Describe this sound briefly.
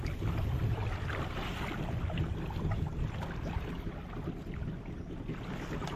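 Wind on the microphone and water washing against a small fishing boat's hull, with a steady low rumble underneath.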